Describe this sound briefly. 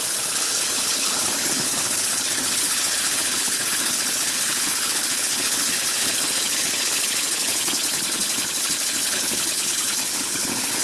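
Homemade steam engine running flat out on live steam from a homemade boiler: the engine's fast, even running over a steady hiss of steam.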